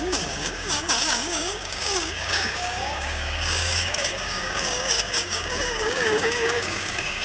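A blade scraping scales off a milkfish, in a rapid, irregular run of short scraping strokes, over a low steady hum.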